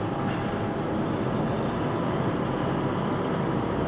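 Diesel engine of a heavy concrete-laden truck running steadily under light load as it reverses slowly, heard from inside the cab.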